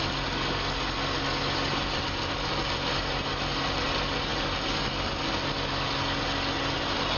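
Aerobatic plane's piston engine and propeller running steadily in flight, heard from inside the cockpit, with a constant low hum under the rush of airflow.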